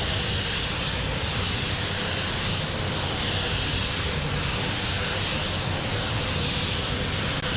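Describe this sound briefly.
Steady loud hiss of rushing air over a low rumble, with a faint steady hum.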